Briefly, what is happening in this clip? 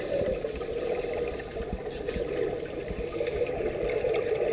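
Muffled underwater noise of a swimming pool heard through a camera's waterproof housing: a steady dull rush and rumble, with the gurgle of scuba divers' exhaled bubbles swelling now and then.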